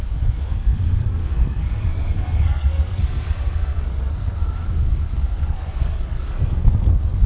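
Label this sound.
wind noise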